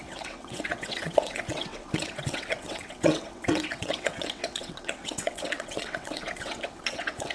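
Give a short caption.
Old English Sheepdog puppy lapping water from a metal bowl.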